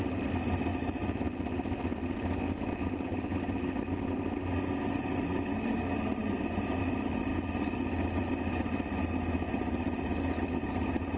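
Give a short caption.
Midget race car's engine heard from onboard at racing speed.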